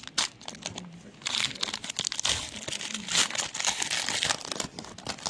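Plastic cello wrapper of a Panini Mosaic trading-card pack crinkling and tearing as it is opened by hand, with the densest crackling from about one and a half to four and a half seconds in.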